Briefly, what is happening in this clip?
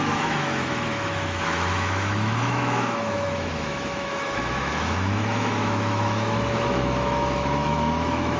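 Off-road 4x4 engine revving hard in mud, its pitch climbing and dropping several times as the wheels spin, with a steady high whine underneath.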